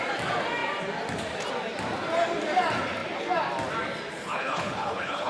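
A basketball dribbled on a hardwood gym floor, with a few sharp bounces standing out about halfway through, over the indistinct chatter of spectators and players echoing in the gym.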